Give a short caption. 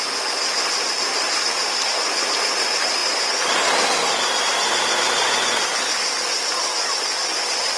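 Steady rushing of churned water and jet wash behind a slow-moving Sea-Doo GTX personal watercraft.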